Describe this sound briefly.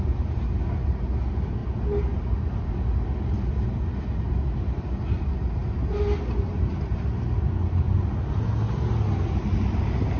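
Freight train rolling past: a steady rumble of wheels on the rails that holds at an even level throughout.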